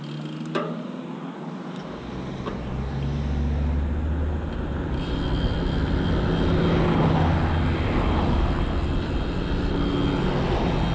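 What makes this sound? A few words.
wind noise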